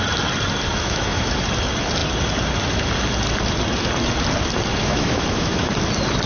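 Water spraying from a garden hose's pistol nozzle: a steady, even hiss like rain, with a few faint ticks.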